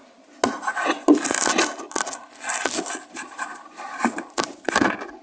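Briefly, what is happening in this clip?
Phone being handled and set in place.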